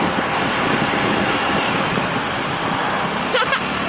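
A car rolling slowly along a paved road: a steady hum of engine and road noise. About three and a half seconds in there are two short high chirps.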